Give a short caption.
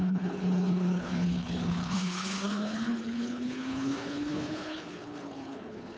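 Race car engines at high revs passing along the circuit, one car after another.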